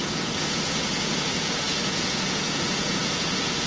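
Steady hum and hiss of warehouse background noise, even throughout with no distinct knocks or clicks.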